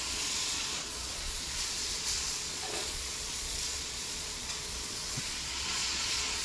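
Ground-beef patty with thinly sliced onions sizzling on a smoking-hot griddle as it is smashed flat under a metal spatula. A steady hiss that swells and eases.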